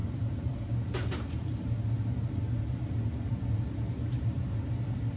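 Dodge Durango engine idling steadily with the hood open. A sharp double click sounds about a second in.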